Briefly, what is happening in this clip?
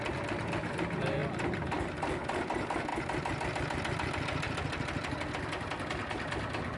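Dongfeng S1115 single-cylinder diesel engine running steadily just after a hand-crank start, a loud even diesel clatter.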